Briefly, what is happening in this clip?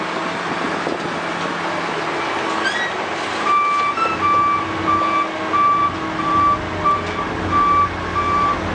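Volvo tipper semi-trailer truck's diesel engine running as it manoeuvres.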